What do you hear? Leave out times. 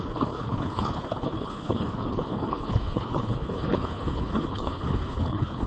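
GasGas EC 300 two-stroke enduro motorcycle running as it rides down a rough dirt trail, its engine rising and falling with the throttle.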